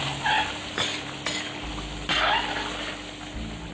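A steel spoon stirring a thick simmering chicken and potato curry in a metal kadai, scraping through the gravy and knocking sharply against the pan a few times, over a steady sizzling hiss.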